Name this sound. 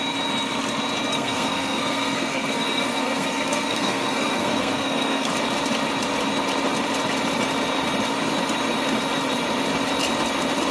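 coffee grinder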